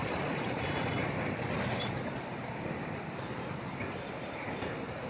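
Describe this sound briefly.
Fast, turbulent floodwater rushing and churning in a swollen river, a steady dense rush of water noise.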